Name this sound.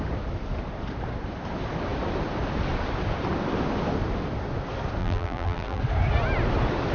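ocean waves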